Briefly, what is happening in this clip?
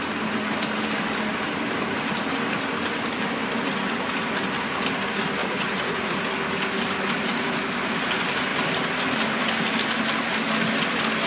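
HO-scale model freight train, two diesel locomotives hauling quarry hoppers, running along the track with a steady rolling rumble and hum that grows slowly louder as it comes past.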